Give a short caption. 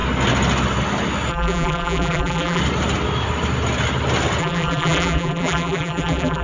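Vehicle engine and road noise heard from inside the cab while driving: a steady low engine drone with road noise and frequent small knocks and rattles.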